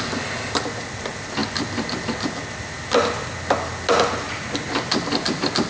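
Light mechanical clicking from a billet-aluminium CRG aftermarket clutch lever and perch as it is handled and adjusted, its spring-loaded ball detents clicking. The clicks are small and irregular, with two louder clicks about a second apart midway.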